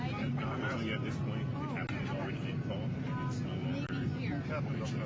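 Several people talking over one another in a heated exchange, a woman's voice raised, over the steady low drone of an airliner cabin.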